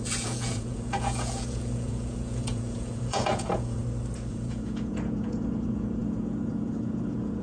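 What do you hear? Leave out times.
Plastic spatula scraping and tapping on a griddle and a ceramic plate while pancakes and scrambled eggs are lifted and plated. Scattered light clicks.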